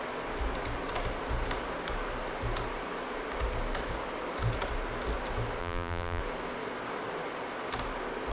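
Computer keyboard keys clicking in an irregular run, with dull low thuds under the clicks, as the same copied line of text is pasted over and over.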